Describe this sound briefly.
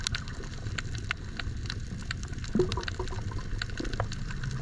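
Water moving around an underwater camera.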